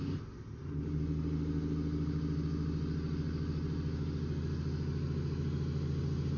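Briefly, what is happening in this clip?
Cummins ISX inline-six diesel of a fully loaded International ProStar dump truck pulling steadily, heard from inside the cab.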